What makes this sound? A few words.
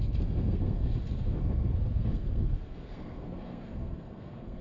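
wind noise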